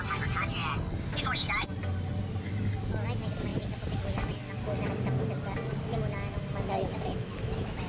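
Running noise of a moving Conch Tour Train heard from an open passenger car: a steady low engine hum and road rumble, with people's voices over it at the start and again near the end.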